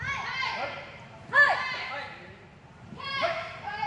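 Children's high-pitched voices shouting in three short bursts, the loudest about one and a half seconds in, echoing in a large hall.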